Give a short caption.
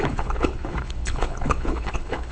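Close-miked chewing and mouth sounds of someone eating pork kimchi stew, a run of short wet clicks and smacks.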